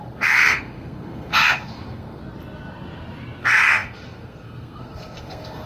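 A crow cawing three times: three loud caws within about four seconds, the middle one shortest.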